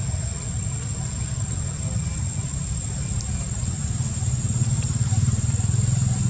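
Forest ambience: a steady, high-pitched insect drone over a steady low rumble, with a few faint ticks.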